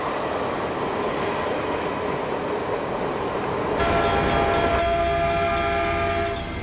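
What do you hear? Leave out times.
Intermodal freight train of double-stack well cars rolling past, a steady loud rush of wheels on rail.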